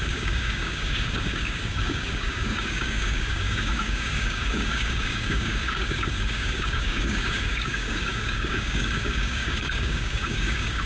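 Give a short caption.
Wind buffeting the microphone in a steady low rumble, over the hiss and splash of water rushing along the hull of a small trailer-sailer yacht under sail.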